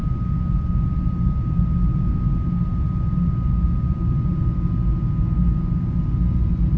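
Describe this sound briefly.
Steady low hum of a desktop PC starting up.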